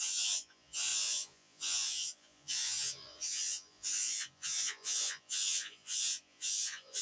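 Aerosol spray-paint can spraying green paint in a quick series of short hissing bursts, about a dozen of them, one or two a second. A brief low knock comes just before the first burst.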